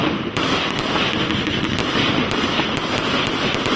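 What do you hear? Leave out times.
Rubro Event Cake no.5 fireworks cake firing a continuous barrage.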